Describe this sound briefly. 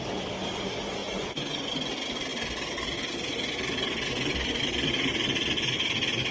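Large-scale model trains running on the layout: a steady mechanical rolling and running noise from the trains on the track.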